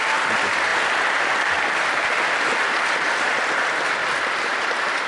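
Audience applauding, a steady clapping that eases off slightly toward the end.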